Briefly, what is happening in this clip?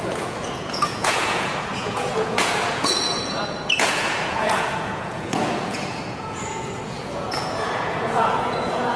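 Badminton rackets striking a shuttlecock during doubles rallies, sharp cracks at irregular intervals echoing in a large hall, with short high squeaks of shoes on the court mat in the later part.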